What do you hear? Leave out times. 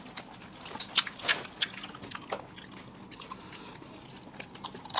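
Fuchka (pani puri) being eaten: crisp puri shells filled with spiced water crunching and crackling as they are bitten and chewed, several people at once. The crunching comes as many short sharp cracks.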